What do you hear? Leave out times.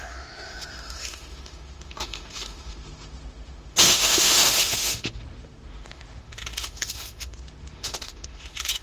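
Rustling and crinkling of fresh herbs being handled in a plastic bowl, with scattered clicks of a knife against the bowl.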